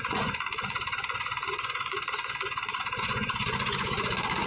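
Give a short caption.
Mahindra B275 DI tractor's three-cylinder diesel engine running hard under load, labouring to drag a sand-laden trolley out of soft sand where it is bogged down.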